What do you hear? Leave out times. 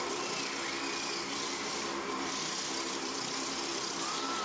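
Motorcycle and go-kart engines running flat out as they circle the vertical wooden wall of a wall-of-death drum, their pitch rising and falling with each lap.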